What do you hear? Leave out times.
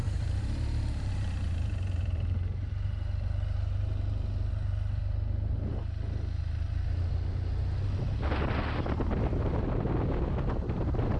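BMW motorcycle engine running steadily, heard from the rider's helmet as the bike rides along.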